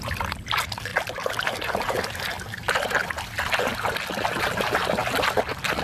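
Muddy water sloshing and splashing in a plastic basin as a hand scrubs a plastic toy animal under the surface: a continuous run of small, quick splashes.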